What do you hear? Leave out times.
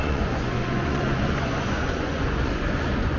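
Steady low rumble of city traffic, with a faint hum of engines running underneath.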